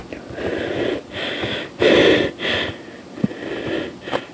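A boy breathing hard right at the phone's microphone: four or five heavy, breathy rushes of air, the loudest about two seconds in.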